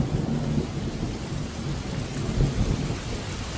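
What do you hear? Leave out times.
Rain falling with thunder.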